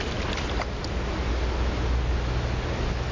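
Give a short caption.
Stream water rushing over stones in a steady hiss, with a few faint clicks.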